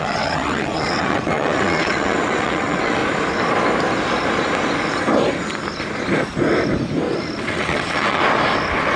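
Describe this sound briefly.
An anar (flowerpot fountain firework) glued to a chakri (ground spinner) is burning with a continuous hissing spray of sparks.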